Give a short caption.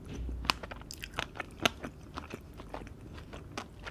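Close-miked chewing and biting of grilled meat dipped in sauce, eaten by hand, with many sharp wet mouth clicks scattered throughout.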